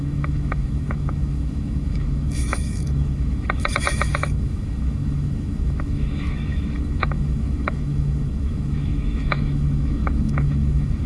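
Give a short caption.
Spinning reel and rod handled during the fight with a hooked bluefish.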